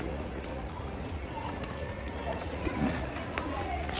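Footsteps and light taps of a child dribbling a football on a stone-tiled floor, over a low background murmur of voices.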